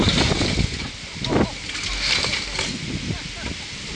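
Wind buffeting an outdoor security camera's microphone, with people's voices mixed in.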